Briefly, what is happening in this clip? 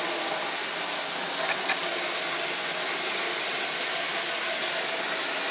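Water pouring through solenoid valves into a small plastic tank as it fills.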